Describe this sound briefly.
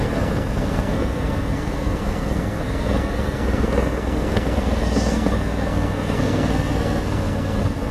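Honda Africa Twin motorcycle engine running steadily while riding along at road speed, with wind rush over the bike-mounted camera.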